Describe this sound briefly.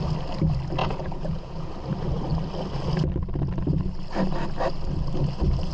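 Rushing river water and a steady low rumble around a canoe.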